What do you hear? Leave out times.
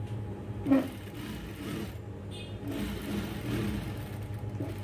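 Sewing machine running, stitching a seam through cotton fabric, with a steady motor hum.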